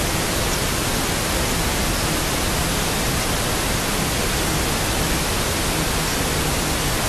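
White noise: a steady, even hiss spread across all pitches, holding a constant level.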